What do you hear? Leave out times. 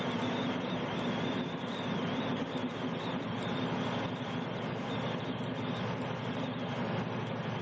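Steady drone of a semi truck cruising at highway speed, heard from inside the cab: diesel engine hum mixed with tyre and road noise.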